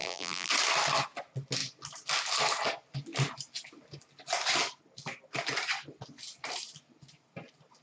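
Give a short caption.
Foil hockey card pack wrappers being torn open and crinkled, with cards handled between.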